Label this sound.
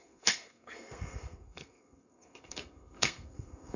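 airsoft gun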